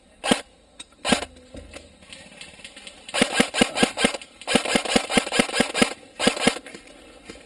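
Airsoft electric rifle (an Ares Amoeba AM-007) firing single shots, each a sharp clack: three spaced-out shots at first, then, from about three seconds in, rapid strings of about five shots a second.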